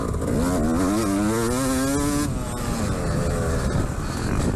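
Yamaha YZ250 single-cylinder two-stroke dirt bike engine revving under load, its pitch climbing for about two seconds, then dropping off as the throttle is rolled back, and climbing again near the end.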